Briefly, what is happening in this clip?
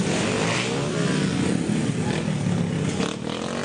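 Several small 50cc pit bike engines revving, their pitch rising and falling as the bikes ride past.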